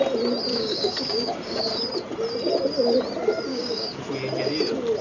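A flock of domestic pigeons cooing, many overlapping coos at once, with a thin high chirp repeating above them.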